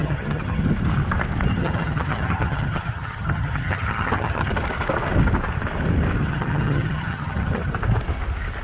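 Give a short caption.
Mountain bike descending a rough dirt trail: tyres rolling over bumpy ground with many quick clatters and rattles from the bike, over a steady low rumble.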